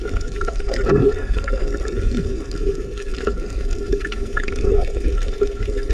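Underwater ambience picked up by a submerged camera: a muffled, steady rush of water with scattered crackling clicks and a steady low hum.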